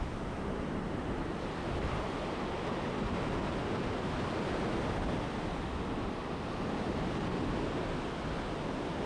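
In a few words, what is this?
surf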